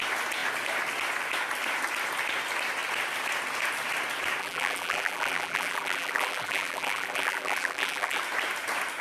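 Audience applauding steadily: many hands clapping.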